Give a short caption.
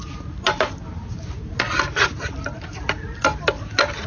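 Metal spoon stirring eel and leafy greens in a nonstick frying pan, with a series of sharp clinks and scrapes against the pan.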